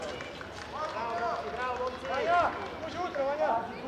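Several voices calling and shouting in short bursts across a football pitch, rising and falling in pitch, over a steady background hum of open-air noise.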